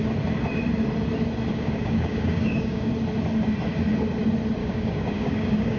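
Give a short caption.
Loaded-style coal train's hopper wagons rolling steadily past, a continuous rumble of steel wheels on the rails with a steady hum running through it.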